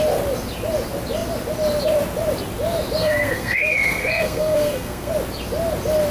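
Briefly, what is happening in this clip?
Birds calling.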